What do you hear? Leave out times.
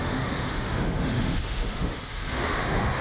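Flyboard water jets rushing steadily, with wind buffeting the microphone, over a steady hum from the jet-ski engine pumping water up the hose.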